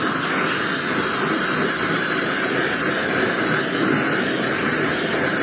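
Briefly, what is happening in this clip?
Oxy-fuel gas torch flame hissing steadily as it post-heats a fresh nickel-rod weld on a cast-iron hydraulic reservoir, warming the part back up to relieve welding stress.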